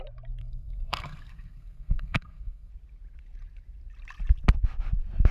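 Pool water splashing and sloshing right against a waterproof action camera as it dips in and out at the waterline, over a low rumble, with several sharp splashes and a cluster of them near the end.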